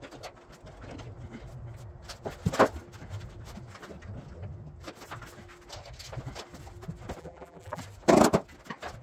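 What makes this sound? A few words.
power tool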